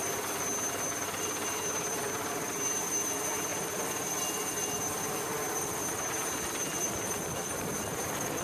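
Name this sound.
helicopter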